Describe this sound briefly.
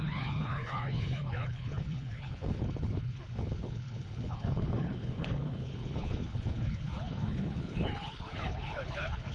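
Players and spectators calling out at a softball game.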